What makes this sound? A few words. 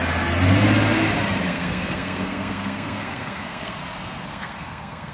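car engine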